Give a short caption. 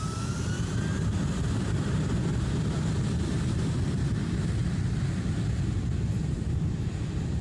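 Airbus A319's twin jet engines spooling up to takeoff thrust.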